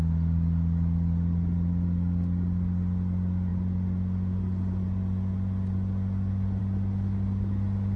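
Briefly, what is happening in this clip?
1979 Fiat Spider 124 2000's twin-cam four-cylinder pulling through its ANSA muffler, heard from the open cabin: revs rise.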